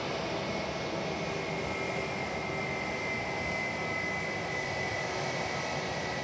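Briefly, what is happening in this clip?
Jet airliner's engines running loud and steady as it rolls along the runway.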